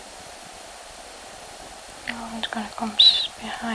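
Steady background hiss, then a woman begins speaking softly about two seconds in.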